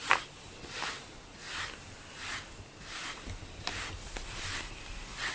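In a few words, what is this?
cat brushing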